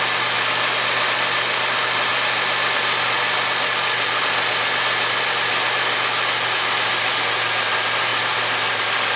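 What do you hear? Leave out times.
2002 Pontiac Grand Prix's 3800 Series II 3.8 L V6 idling with the hood open, with a steady high-pitched whine over the engine note.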